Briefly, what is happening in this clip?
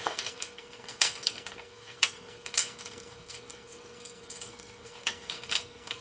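Steel parts and hardware clinking and clicking in quick, irregular clusters as a wheel is fitted to a homemade kart's steel frame and axle, over a faint steady hum.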